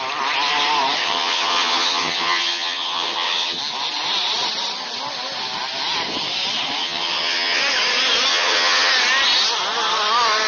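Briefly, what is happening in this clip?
Several large-scale RC off-road buggies with small two-stroke petrol engines, racing together. Their pitch keeps rising and falling as they rev up and back off through the course.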